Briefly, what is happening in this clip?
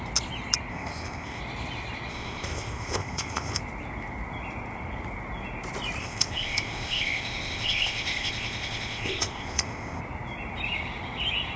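Small birds chirping here and there over a faint steady background, with scattered sharp clicks.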